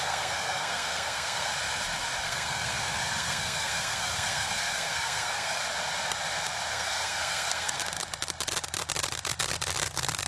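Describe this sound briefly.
Spider Mania ground fountain firework burning.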